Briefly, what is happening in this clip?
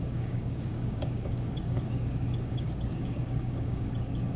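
A steady low hum runs throughout, with light clicks and taps of clear acrylic stamp blocks being handled and set down on a craft mat.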